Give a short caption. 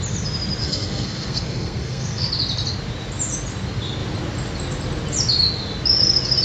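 Small birds chirping and calling faintly in short, scattered phrases over a low, steady background rumble.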